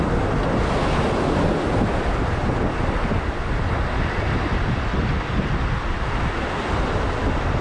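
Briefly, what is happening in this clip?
Steady rush of river water around a raft, with wind buffeting the microphone.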